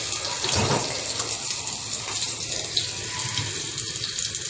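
Battered onion rings deep-frying in hot oil: a steady sizzling hiss with light crackles.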